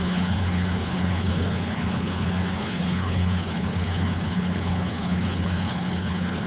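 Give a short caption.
A boat's engine running steadily, a low, even drone with a regular throb.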